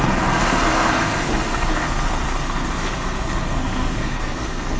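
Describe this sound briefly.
Car engine idling in stopped traffic, picked up by a dashcam microphone.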